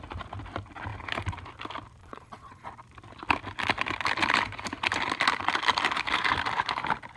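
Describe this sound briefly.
A small cardboard blind box being opened by hand: tape peeled and the flap pulled open with scattered clicks and scrapes.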